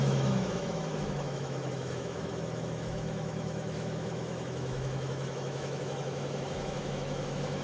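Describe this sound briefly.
1968 Citroën ID19's four-cylinder engine idling steadily.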